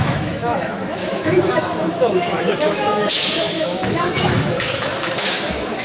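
Volleyball being struck during a rally: several sharp smacks of hands on the ball, over players' calls and chatter in the hall.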